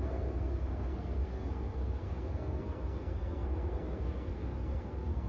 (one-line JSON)
{"title": "Balls Head Reserve, Balls Head Drive, Waverton NSW, Australia - Balls head lookout - morning on the harbour", "date": "2015-07-10 09:30:00", "description": "Recorded with 4060s hanging from the guard rail at the lookout point of this reserve.. the harbour and city are a bustling backdrop to this beautiful location - DPA 4060s, custom preamps, H4n", "latitude": "-33.85", "longitude": "151.19", "altitude": "15", "timezone": "Australia/Sydney"}